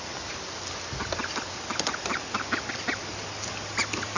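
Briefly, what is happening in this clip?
White domestic ducks quacking in several short runs of calls.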